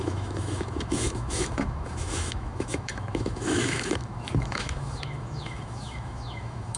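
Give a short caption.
Bootlace being pulled out through the eyelets of a Keen Targhee III hiking boot, with soft scraping rustles and scattered light clicks and taps as the boot is handled on a plastic workbench.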